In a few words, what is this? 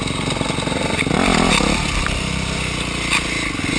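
dirt bike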